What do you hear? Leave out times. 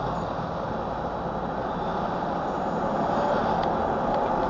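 Jeep Wrangler engine and road noise heard from inside the cabin.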